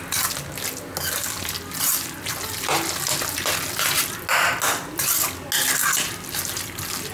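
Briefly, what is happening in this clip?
A steel spoon stirring and mashing a wet eggplant mixture in a stainless steel bowl, with irregular scrapes and clinks of the spoon against the bowl.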